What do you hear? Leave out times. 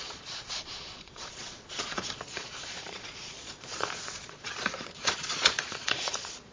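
Paper pages and card inserts of a handmade junk journal being turned and handled: irregular rustling and crinkling of paper.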